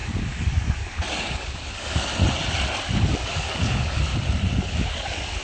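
Wind-driven small waves lapping at a lakeshore, an even watery hiss that grows stronger about a second in, with gusts of wind buffeting the microphone throughout.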